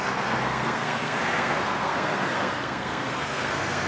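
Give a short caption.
A motor vehicle driving past.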